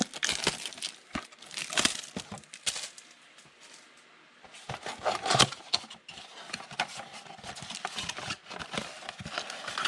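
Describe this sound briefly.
Packaging of a 2020 Panini Chronicles football trading card box being handled and opened, with scattered crackles and rustles.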